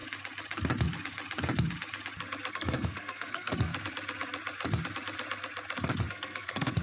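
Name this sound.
model engine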